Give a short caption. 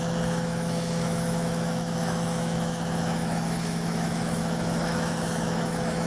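Truck-mounted carpet-cleaning machine running while its steam wand is drawn across carpet: a low steady hum under the continuous rushing hiss of hot-water spray and vacuum suction at the wand.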